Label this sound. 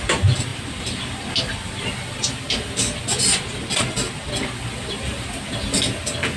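frying oil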